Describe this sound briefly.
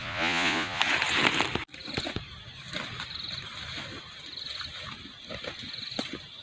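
Forest ambience.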